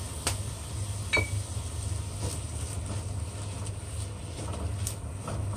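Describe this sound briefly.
Plastic spatula scraping and tapping against a nonstick frying pan while fried rice and egg are stir-fried, over a steady low hum.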